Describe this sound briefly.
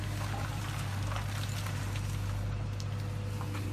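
JCB 3DX backhoe loader's diesel engine running steadily as the backhoe swings a bucket of stone.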